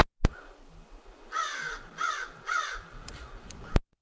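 A crow cawing three times, about half a second apart, over a loud steady hiss.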